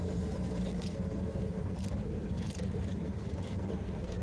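Tour jeep's engine running steadily as it drives, heard from on board, with a few brief rattles about halfway through.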